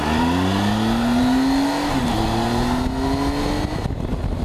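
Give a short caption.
Triumph three-cylinder motorcycle engine under way.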